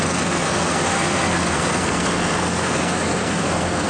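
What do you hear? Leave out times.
Rice combine harvester running steadily at work: a loud, constant engine drone with machinery noise, heard from on board the machine.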